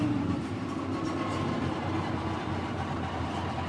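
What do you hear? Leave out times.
Tank engine running.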